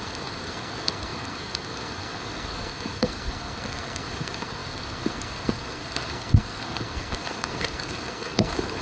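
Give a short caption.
Steady rain falling in woodland, with scattered single heavy drops landing sharply now and then.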